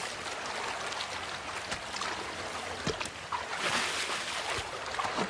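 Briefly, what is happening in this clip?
Shallow river running over stones, with scattered splashes as a European bison wades through the water.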